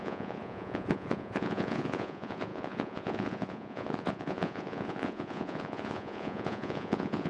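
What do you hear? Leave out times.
Aerial fireworks shells bursting in a rapid, overlapping barrage of sharp bangs and crackles.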